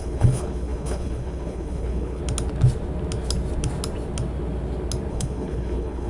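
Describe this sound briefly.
Scattered sharp clicks of a computer mouse and keyboard being used, irregular and in small clusters, with a few soft low thumps among them.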